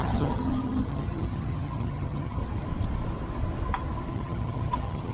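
Wet-road traffic noise heard from a moving bicycle: a car passing close near the start, with tyre hiss on the wet road and a low rumble, then steady road and wind noise with a faint steady whine and a few light clicks.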